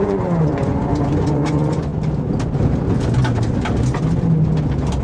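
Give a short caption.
Rally car's engine heard from inside the cabin at speed on a gravel stage, its pitch stepping up and down with gear changes.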